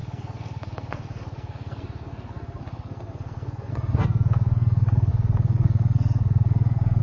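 Small motorbike engine running with a low, even pulse, getting clearly louder about four seconds in.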